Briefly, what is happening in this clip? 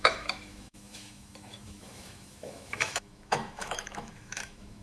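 Kitchen handling sounds: scattered clicks and knocks of utensils and food being handled.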